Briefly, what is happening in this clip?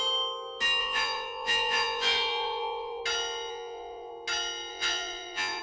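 Carillon of the Ghent Belfry playing a tune.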